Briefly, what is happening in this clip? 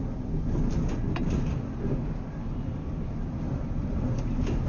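Tatra T3SU tram running along the track, heard from inside the car: a steady low rumble of wheels and motors.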